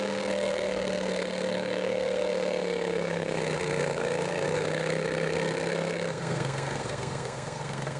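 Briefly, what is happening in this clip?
Garden tractor engine running hard at high revs under pulling load, loud, its pitch wavering up and down.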